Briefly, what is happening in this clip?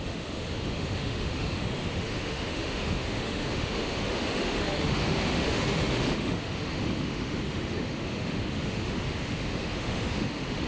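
Waterfall in heavy flow: a loud, steady rush of falling and crashing water, with wind buffeting the microphone. The sound shifts abruptly a few times as the view changes between the brink, the spray cloud and the rapids.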